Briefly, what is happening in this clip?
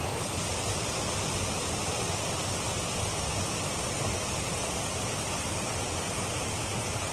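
Loud, steady rush of a mountain stream's running water, its tone shifting abruptly a few times.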